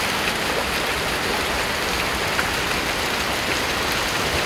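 Shallow stream running, a steady rush of moving water.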